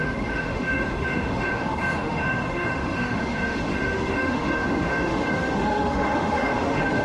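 A distant freight train rolls slowly toward the listener, its rumble growing slightly louder near the end, with a steady high-pitched tone held throughout.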